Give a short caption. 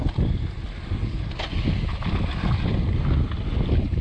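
Wind buffeting the microphone of a downhill mountain bike riding fast, with its tyres rolling over a dry dirt trail and a few short knocks from the bike along the way.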